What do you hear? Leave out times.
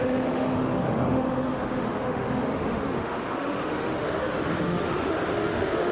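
Street traffic, including a city bus, passing close by.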